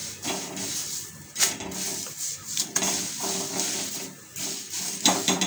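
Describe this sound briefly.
Repeated scraping and tapping against an iron tawa as a methi paratha is lifted and flipped over to roast its other side.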